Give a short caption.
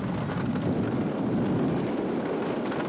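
Wooden roller coaster train heard from on board, running over the track with a loud, steady rumble of wheels on the wooden structure.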